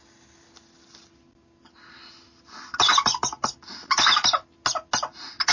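A person inhaling a cannabis dab through a dab rig, with a faint airy hiss, then a breathy exhale about one and a half seconds in. From about two and a half seconds in she breaks into a fit of harsh, repeated coughing, the throat reacting to the hot dab vapour.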